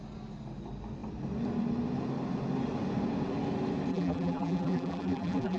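JCB wheel loader's diesel engine running, getting louder about one and a half seconds in and then holding steady, as the loader pushes its bucket into a pile of earth and bricks.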